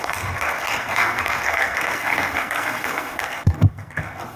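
Audience applauding, dying away after about three and a half seconds, with two short low thumps near the end.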